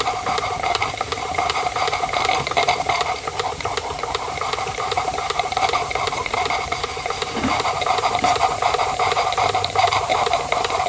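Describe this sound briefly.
Märklin 16051 model steam engine running steadily: rapid, even exhaust chuffing through its chuff pot, with steam hiss and a light rattle from the running gear.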